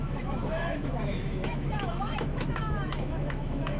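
Players shouting to each other across a soccer pitch: short, distant calls, with a few sharp knocks or claps scattered among them over a steady low hum.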